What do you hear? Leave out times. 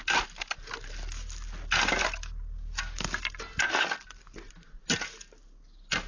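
Long-handled shovel digging into loose stony soil.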